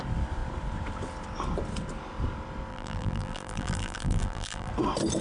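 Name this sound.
fish handling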